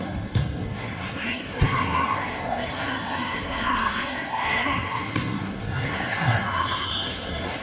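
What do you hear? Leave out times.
Indoor volleyball rally: the ball struck and hitting the floor, sneakers squeaking on the hardwood court, and players and spectators calling out, all echoing in a large gymnasium.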